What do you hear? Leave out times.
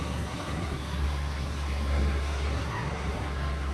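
Motor-vehicle noise: a steady low engine hum.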